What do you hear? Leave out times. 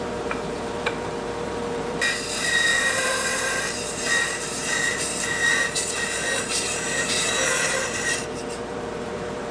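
Bandsaw running with a steady whine while its blade saws the curved outline of a wooden chopping board, a rasping hiss over the motor.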